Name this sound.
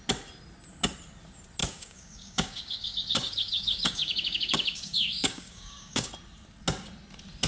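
adze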